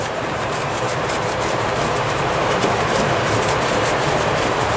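Screwdriver working at a screw in a cast-iron tractor carburetor body, making a run of small quick scrapes and clicks over a steady background hiss.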